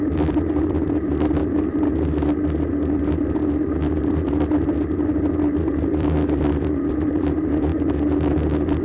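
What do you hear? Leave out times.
Steady, loud wind and road rumble picked up by a bicycle-mounted action camera while riding, with a constant low hum underneath.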